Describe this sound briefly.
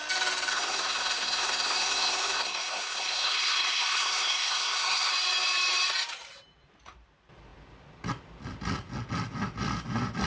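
Wood being cut by hand with a Japanese pull saw, in rapid back-and-forth strokes.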